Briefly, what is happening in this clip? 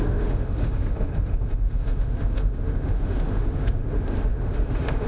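Camper van's engine and road noise heard from inside the cab while driving slowly, a steady low hum with occasional sharp clicks and rattles.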